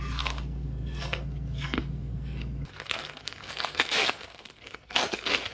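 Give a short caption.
Crisp apple slices crunching as they are bitten, about four bites over a low steady hum.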